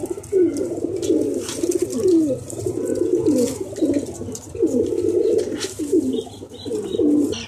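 Domestic pigeons cooing over and over, several low calls overlapping, stopping just before the end.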